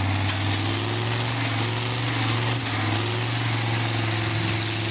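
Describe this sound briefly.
Tractor engine running steadily with a loud, low drone.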